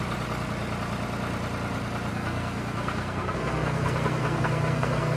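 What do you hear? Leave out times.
Tractor engine running steadily at idle, its low note stepping up and down a few times.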